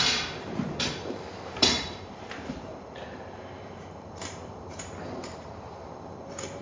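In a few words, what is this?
scissors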